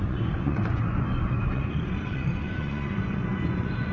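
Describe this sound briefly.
Engine and road noise heard from inside a car in city traffic.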